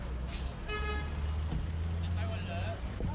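Street traffic with a low engine rumble, and a vehicle horn giving one short toot about a second in.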